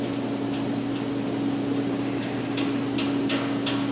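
Light clicks and ticks of wires and metal terminals being handled at an air compressor's pressure switch, several in quick succession in the second half, over a steady machine hum.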